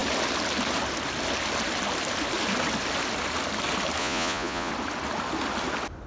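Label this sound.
rushing water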